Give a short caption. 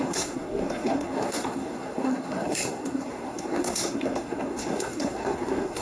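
Beko WMB81445L washing machine's drum tumbling a wet load of clothes during the main wash of a cotton 40°C cycle, a steady churning with frequent light clicks and knocks.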